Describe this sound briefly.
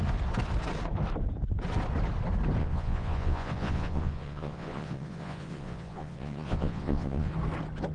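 Wind buffeting the microphone and water splashing and rushing along the hull of a small Puddle Duck Racer sailboat under way in choppy water.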